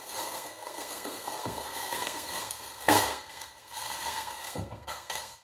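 Clear plastic packaging bag crinkling and rustling as it is torn open and a folded pair of raw denim jeans is pulled out, with one sharp, louder crackle about two and a half seconds in.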